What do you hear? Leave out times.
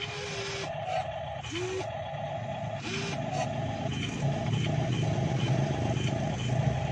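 Small electric motors of an RC model excavator whining as it drags a model pontoon across mud, stopping and starting in short spells.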